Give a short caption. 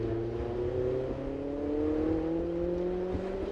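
Modified Mazdaspeed 3's turbocharged 2.3-litre four-cylinder, with a cattless downpipe and HKS cat-back exhaust, heard from inside the cabin.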